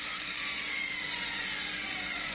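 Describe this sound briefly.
Table saw ripping a thin strip of ash, the blade running steadily with a high whine as the wood is fed through.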